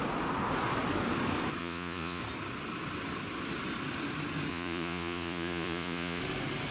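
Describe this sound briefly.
Street traffic with RATP city buses driving past, their engines running over the hiss of tyres and other cars.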